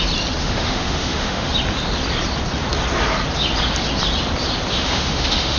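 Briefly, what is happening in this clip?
Outdoor ambience: a steady low rumble under a constant flurry of high-pitched chirps from small birds.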